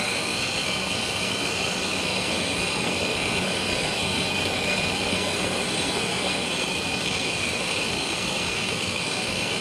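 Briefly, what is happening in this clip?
1988 Carrier International Series 27,500 BTU through-the-wall air conditioner running on cooling, heard close at its outdoor side: a steady rush of condenser airflow with a constant hum from its Toshiba rotary compressor. The unit is running normally and already blowing cold.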